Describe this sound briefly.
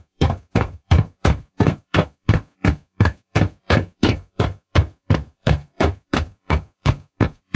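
Fast footsteps on hollow metal.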